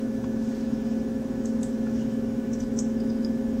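A few faint computer-keyboard key clicks over a steady low electrical hum.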